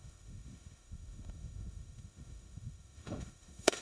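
A pitched baseball popping into the catcher's mitt: one sharp, loud crack near the end, over low background noise.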